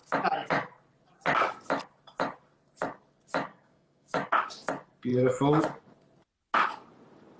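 Kitchen knife slicing radishes finely on a cutting board: a run of sharp, separate chops at an uneven pace, roughly two a second.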